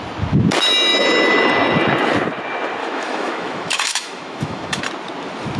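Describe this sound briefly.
A shot-timer beep starts a one-round reload drill with an AK rifle: one shot, a run of clicks and clacks as the magazine is changed and the rifle charged.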